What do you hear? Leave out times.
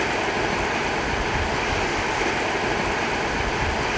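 Small sea waves washing over and around shoreline rocks, a steady hiss of surf.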